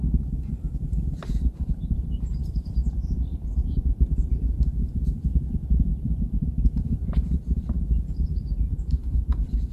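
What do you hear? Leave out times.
A steady, uneven low rumble with a few faint clicks scattered through it.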